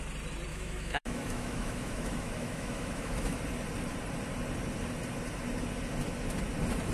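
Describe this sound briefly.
Diesel truck running at highway speed, heard from inside the cab: a steady drone of engine and road noise.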